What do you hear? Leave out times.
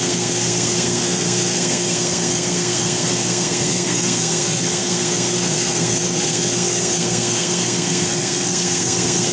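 Hobart commercial dishwasher running its wash cycle: a steady hum with one held tone over a hiss.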